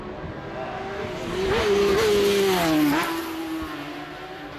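Racing motorcycle passing close at speed: the engine note builds to its loudest about two seconds in, drops in pitch as it goes by, then fades away.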